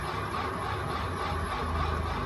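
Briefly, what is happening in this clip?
Homemade magnet-and-crank mechanism running steadily, driven by a battery-powered electric motor: an even whirring hum with a low rumble under it.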